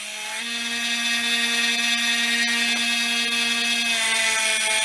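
Small 1x30 belt grinder running while its belt grinds the bevel of a 440C stainless steel knife blade held in a jig: a steady motor whine under a high grinding hiss. The sound grows louder about half a second in as the blade bears on the belt, and the hiss strengthens near the end.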